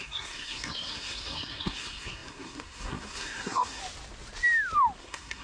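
Small birds chirping in short, high, curved notes, then a loud falling cry about four and a half seconds in. A few sharp clicks come near the end.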